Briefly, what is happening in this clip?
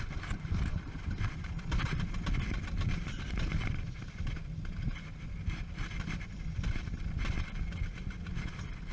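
Alpine coaster sled running fast down its steel rail track: a continuous rumble and rattle of the sled on the rail.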